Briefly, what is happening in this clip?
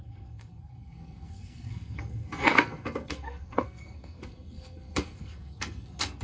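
Tortilla press being worked by hand: scattered knocks and clacks as the press is shut and opened and the dough is handled, with a few short, louder rustling bursts, over a steady low rumble.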